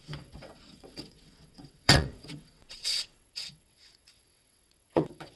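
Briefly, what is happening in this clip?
Rusty cast-iron balance scale being dismantled by hand.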